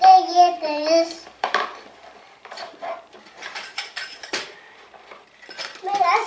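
Young children's voices, with the clicking and clattering of plastic toy pieces being rummaged through in a toy doctor's kit case in between their words.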